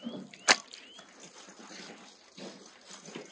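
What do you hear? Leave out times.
Wet raw beef tripe being handled and cut by hand.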